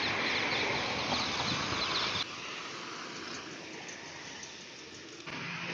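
A dense rushing flutter of many pigeons' wings as a flock flies, cutting off abruptly about two and a half seconds in to a quieter outdoor background. Near the end a louder busy background with a low steady hum comes in.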